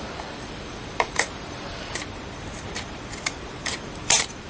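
Scissors snipping through white card stock in a handful of separate short cuts, the sharpest near the end, trimming the card along an edge.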